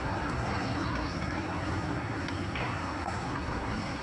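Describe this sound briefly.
Outdoor field ambience: small birds chirping in short repeated phrases over a faint steady hum and background hiss.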